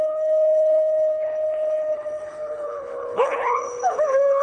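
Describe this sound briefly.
A pack of red wolves howling in chorus with other wolves: several long, overlapping howls at different pitches, some sliding up and down.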